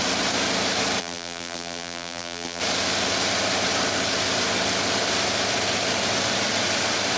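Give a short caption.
WY-3A automatic mattress border tape sewing machine running steadily: its chain-stitch sewing head and tape feed motor make a continuous, even mechanical noise with no pauses or changes in speed.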